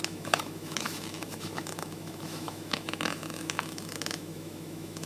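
Thin glossy paper leaflet from a Kinder Surprise egg being unfolded and handled, giving faint scattered crinkles and rustles that are thickest between about three and four and a half seconds in.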